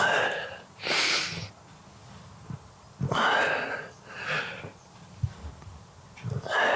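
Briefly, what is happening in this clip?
A man breathing hard through barbell hip thrust reps: forceful, noisy exhales and inhales in short bursts with pauses between them, from the effort of lifting the loaded bar.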